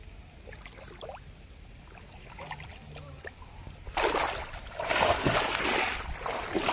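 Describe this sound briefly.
Shallow muddy water splashing and sloshing as hands work through it inside a bamboo polo fish trap.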